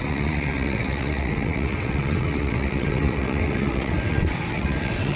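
Steady rumble and hum of aircraft and ground equipment on an airport apron, with wind buffeting the microphone and a brief low bump about four and a half seconds in.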